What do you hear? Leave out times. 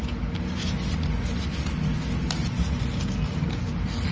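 Printed cards, postcards and a cardboard box being handled and shuffled: scattered light clicks, taps and rustles.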